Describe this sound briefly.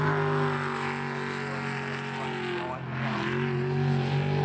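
V8 jet sprint boat running hard through the course, its engine note steady.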